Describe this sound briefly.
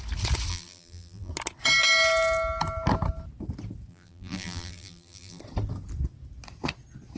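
Laundry being hand-washed in a plastic basin: scattered clicks, knocks and sloshing as wet clothes, the basin and a detergent packet are handled.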